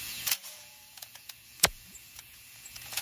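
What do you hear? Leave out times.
Adventure Force Thundershot hammer-action dart blaster fired.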